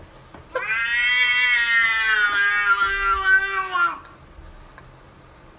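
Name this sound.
cat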